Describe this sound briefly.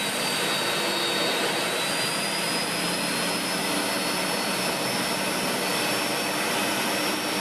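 BAC Strikemaster's single Rolls-Royce Viper turbojet running at taxi power, heard from inside the cockpit.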